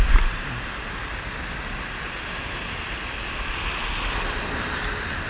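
Ocean surf washing around the camera, a steady hiss of moving water, with a brief low thump on the microphone about a third of a second in.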